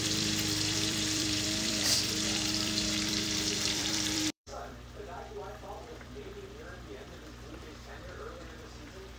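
Ham steaks frying in a skillet with a steady sizzling hiss. About halfway through, the sound cuts out briefly and returns noticeably quieter, with faint talk in the background.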